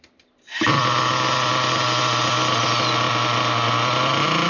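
Small nitro glow engine of an RC car fires up about a second in and runs steadily. Its revs rise near the end as the fuel hose is pinched and the engine starves of fuel, during a pinch test of the low-speed needle setting.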